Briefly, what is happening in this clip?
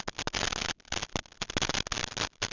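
Silverlit SpyCam toy helicopter in flight, its motors and rotor wash picked up by its own onboard camera microphone as a steady, very loud, clipped crackling noise.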